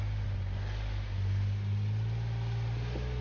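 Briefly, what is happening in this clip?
Jeep Wrangler JK engine running at low speed on a rough dirt trail, its low rumble rising and falling with the throttle.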